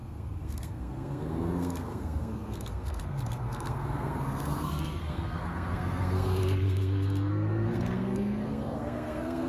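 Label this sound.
car engine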